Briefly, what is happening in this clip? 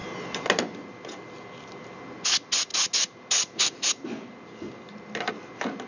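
High-speed air-turbine dental handpiece (airotor) whining.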